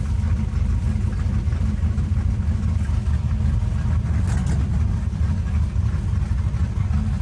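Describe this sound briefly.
Drag race car's engine idling steadily, loud, heard from inside the car.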